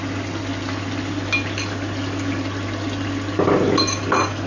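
A spoon scraping and clinking against a non-stick cooking pot as a mutton curry is stirred, a few knocks near the end with one sharp clink loudest, over a steady low hum.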